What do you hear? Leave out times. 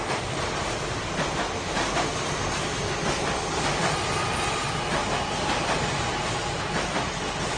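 Odakyu commuter train running through the station at speed without stopping.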